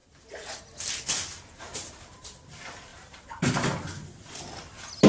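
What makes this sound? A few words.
shovel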